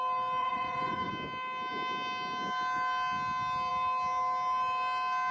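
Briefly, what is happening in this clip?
A diesel locomotive's multi-tone horn sounds a long blast.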